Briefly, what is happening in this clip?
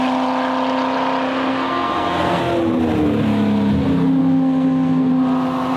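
1965 Ford Shelby GT350's 289 V8 engine driven hard, the revs climbing and falling back again and again as it shifts gears and slows for corners.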